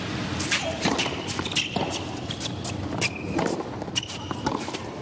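Scattered sharp knocks and clicks with a few short high squeaks over a hushed arena: a tennis ball bounced on a hard court and shoes squeaking as a player gets ready to serve.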